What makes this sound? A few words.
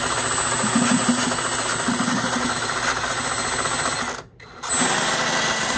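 model engine starter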